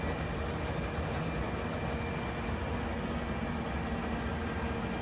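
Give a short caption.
John Deere T560i combine harvester running while cutting and threshing wheat.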